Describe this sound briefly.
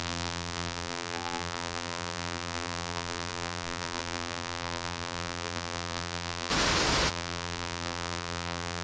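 Waterfall in heavy spate after rain, a loud steady rush of falling water.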